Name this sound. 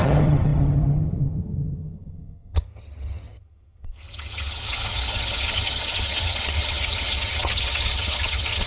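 frying pan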